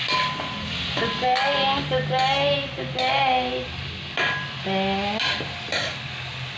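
Chicken with onion, garlic and ginger sizzling in a frying pan while a spatula stirs it, with a few sharp knocks and scrapes of the spatula against the pan. A few brief pitched sounds stand out, the loudest about two seconds in.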